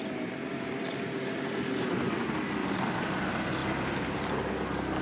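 A car's engine running as the car drives slowly up and comes close, growing gradually louder.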